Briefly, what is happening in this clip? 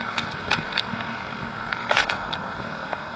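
Handling noise on the onboard camera and the RC plane's fuselage as a hand grips and shifts on it.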